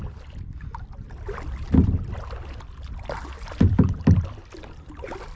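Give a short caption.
A hooked trout being brought in beside a kayak: water splashing.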